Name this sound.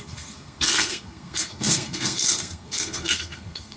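Lego bricks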